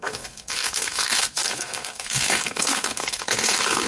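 Foil wrapper of a trading card pack being torn open and crumpled by hand: dense crinkling and crackling that picks up under a second in.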